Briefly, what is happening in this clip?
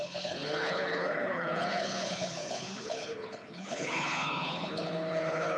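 A large flock of ewes and lambs bleating, many calls overlapping at different pitches.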